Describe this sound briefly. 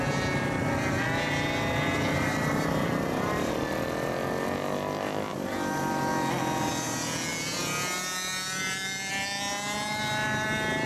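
Engines of racing GoPed GSR46 stand-up scooters, small two-strokes, and motorbikes revving up and down as they lap, several at once, giving overlapping whines that rise and fall in pitch.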